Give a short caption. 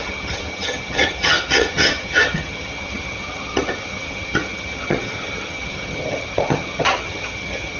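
Steel screwdriver blade twisting and slipping in the slot of a rust-seized screw in a metal end plate.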